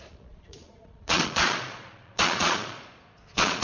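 Short carbine fired in three quick pairs of shots, the pairs about a second apart, each shot ringing off the walls of an indoor range.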